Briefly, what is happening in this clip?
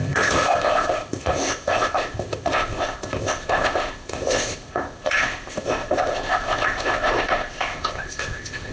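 A spoon stirring and scraping risotto rice in a small pan, with irregular clicks and scrapes against the pan as the rice toasts with onions, garlic and butter.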